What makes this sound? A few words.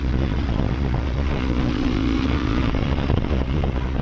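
motorcycle engine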